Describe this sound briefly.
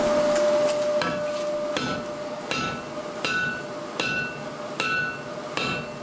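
Hand hammer striking a red-hot mild steel bar on an anvil, drawing a taper. The blows come in a rapid, even rhythm, and each one leaves the anvil ringing.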